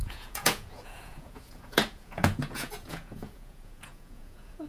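A few sharp clicks and knocks of a wooden tailor's curve ruler being set down and shifted on the cutting table while a curve is chalked onto fabric, the two loudest knocks about two and two and a half seconds in.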